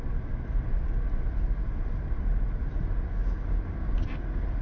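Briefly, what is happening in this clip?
Truck driving slowly on a snow-covered road, heard from inside the cab: a steady low rumble of engine and tyres.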